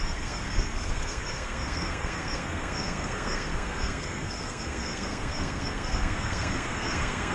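Outdoor field ambience: low wind rumble on the microphone, with an insect chirping in a fast, even rhythm high above it throughout.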